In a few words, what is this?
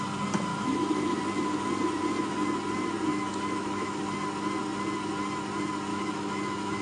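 food processor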